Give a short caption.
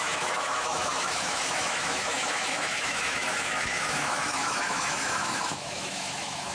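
CNC plasma torch cutting 4 mm steel sheet.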